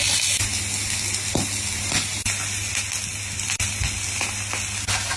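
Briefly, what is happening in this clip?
Skewered slices of meat sizzling on a hot grill grate, a steady high hiss with frequent crackles and pops as juices hit the heat.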